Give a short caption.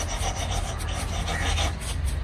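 Stiff paintbrush scrubbing paint onto a rough cast-cement planter: a continuous scratchy rubbing of bristles on cement, stroke after stroke.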